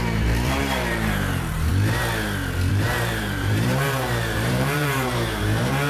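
Bajaj Discover 125's single-cylinder 125 cc engine revved by hand in repeated throttle blips, the pitch rising and falling about once a second. The seller calls it a showroom-condition sound from an engine that has never been opened.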